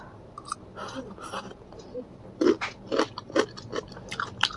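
Close-up eating sounds: a mouthful of Buldak spicy ramen noodles being chewed with wet mouth clicks. The sound is soft at first and turns into a quick run of distinct clicks about two and a half seconds in.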